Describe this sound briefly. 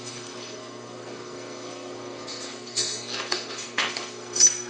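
A Dürkopp Adler 204-370 heavy-duty sewing machine standing with the needle stopped, its motor keeping up a steady low hum.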